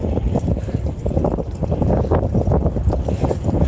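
Wind buffeting the microphone of a phone carried on a bicycle ridden fast, with the tyres rolling on asphalt: a gusty, steady rumble.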